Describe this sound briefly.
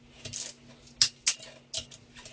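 Ratchet and torque wrench clicking in quick irregular runs as the cylinder head bolts of a Mini Cooper R53 engine are run down and tightened, with a faint steady hum underneath.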